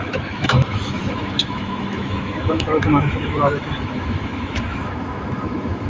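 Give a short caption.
Car cabin noise while driving slowly: steady engine and road noise heard from inside the car.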